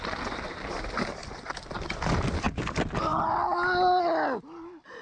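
Mountain bike rattling and clattering down a rocky trail, then crashing onto the rocks with a burst of hard knocks about two and a half seconds in. The rider then lets out a long pained cry that drops in pitch at the end, followed by short gasping breaths, winded after the impact.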